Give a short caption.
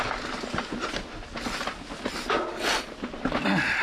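Mountain bike descending a dirt singletrack.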